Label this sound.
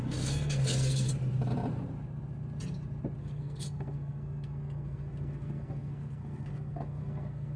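car engine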